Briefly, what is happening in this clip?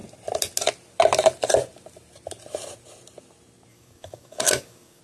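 Plastic clicks and knocks of a charging plug being pushed in and a handheld ham radio being handled in its charging cradle.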